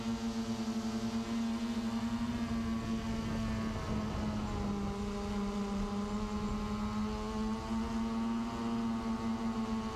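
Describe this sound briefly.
Quadcopter drone's electric motors and propellers running with a steady buzzing hum, heard up close from the drone's own onboard camera.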